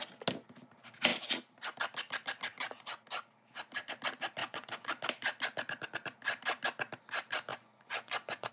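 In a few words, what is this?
knife scraping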